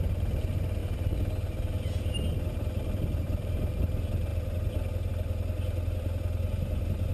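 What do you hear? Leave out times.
Motorcycle engine running steadily as the bike rides along at an even pace.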